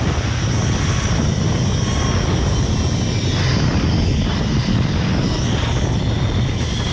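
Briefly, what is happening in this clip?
Zip-line trolley pulleys running fast along the steel cable, a loud, steady whirring rush mixed with wind buffeting the microphone.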